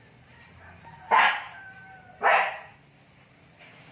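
A dog barks twice, two short barks a little over a second apart.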